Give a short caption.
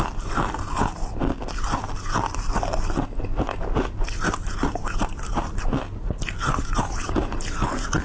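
Close-up crunching and chewing of shaved ice: a dense, continuous run of crisp crunches as packed ice is bitten off a spoon and chewed.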